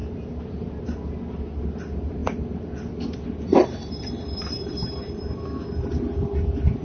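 Interior of a moving city bus: steady engine and road rumble with a drone, and loose rattles and clicks from the cabin. A single louder knock comes about three and a half seconds in.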